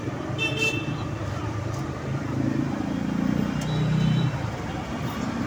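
Road traffic with a steady engine hum. A short, high-pitched horn toot comes about half a second in, and a louder engine sound rises in the middle and then drops off.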